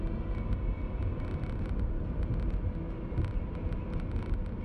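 Steady low rumble of a car driving along a paved road: engine and tyre noise.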